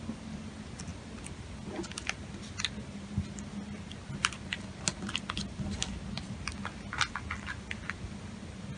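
Irregular crisp crackles and ticks of a small sheet of paper being folded and creased between the fingers, thickest from about one and a half seconds in until near the end, over a faint steady hum.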